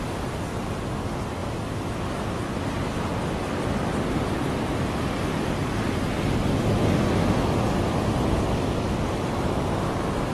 Changbin Township, Taitung County - Great wind and waves
sound of the waves, Great wind and waves
Zoom H2n MS+XY
Taitung County, Changbin Township, 花東海岸公路, 9 October 2014, ~10:00